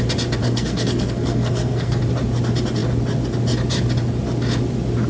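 Felt-tip marker rubbing back and forth on a fabric tote bag in rapid short colouring strokes, faint, over a low steady hum.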